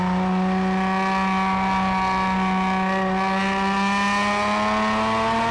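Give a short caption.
Datsun 240Z's inline-six exhaust, heard close at the tailpipe while driving.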